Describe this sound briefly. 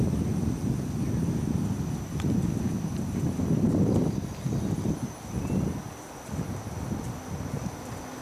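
Horse trotting on the soft footing of a covered dressage arena, its hoofbeats dull and muffled.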